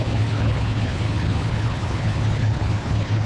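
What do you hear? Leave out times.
Small waterfall spilling down a rock face, a steady splashing rush of water, with a steady low hum beneath it.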